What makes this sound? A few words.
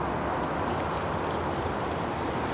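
dog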